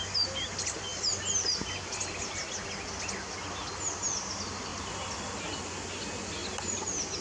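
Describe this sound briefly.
Several songbirds singing, a chorus of short, high, quick chirps and trills repeating throughout over a steady background hiss.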